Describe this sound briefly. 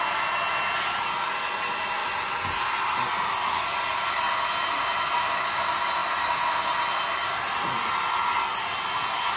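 Handheld hair dryer running steadily, a constant rush of air with a thin steady whine, blowing on a wet Yorkshire terrier's coat to dry it.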